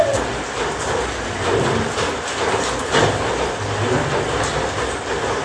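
A bird cooing, two short low calls, with a few faint clicks.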